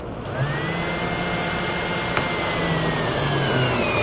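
Cordless drill driving a wood screw into a board. The motor whine rises as it spins up, holds steady, then sags lower as the screw draws tight, and stops just after four seconds in, with the screw seated.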